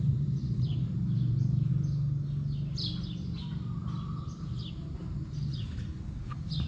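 Small birds chirping outdoors: short, downward-sliding chirps repeating about once or twice a second, over a steady low background rumble.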